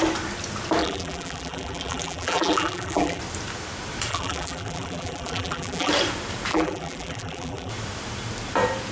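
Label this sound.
spatula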